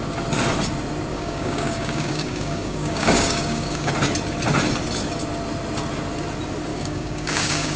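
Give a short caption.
Hydraulic excavator's diesel engine running steadily while its attachment tears into a brick wall, with repeated crashes and rattles of falling brick and rubble.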